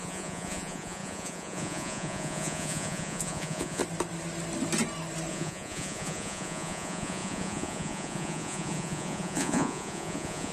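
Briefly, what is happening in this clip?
A long steel spoon stirring and tossing a dry puffed-rice bhelpuri mix in a plastic bucket, with many quick scrapes and clicks against the sides and a few louder knocks. A steady engine hum runs underneath.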